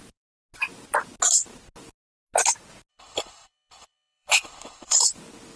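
About seven faint, short clicks at uneven spacing from a computer being operated, in a near-silent small room.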